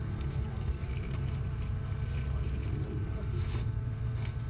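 Steady low rumble beneath faint voices of a crowd.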